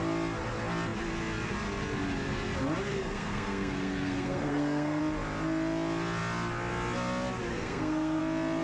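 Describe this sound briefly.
BMW M1 race car's straight-six engine heard from inside the cockpit at race pace, its note climbing steadily through each gear and dropping sharply at the gearshifts, several times over.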